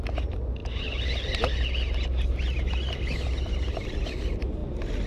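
A small songbird chattering and warbling in a rapid string of jagged, rising and falling high notes that lasts a few seconds, over a steady low rumble.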